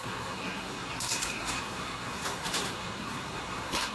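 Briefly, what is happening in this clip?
Doughnut production machinery running: a steady mechanical din with scattered clicks and clanks from the conveyor.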